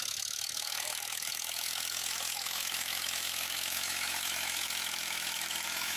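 Powertrac Euro tractor's diesel engine running steadily under load, pulling a tillage implement through dry ploughed soil.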